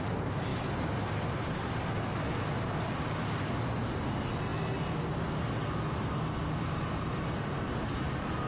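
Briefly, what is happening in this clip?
Large sawmill machinery running: a loud, steady mechanical din of chain conveyors, roll cases and saws.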